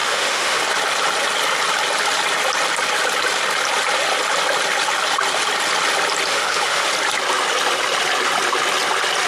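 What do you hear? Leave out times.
A shallow stream flowing and trickling steadily over rocks, with a few faint clicks from a knife slicing an onion on a leaf.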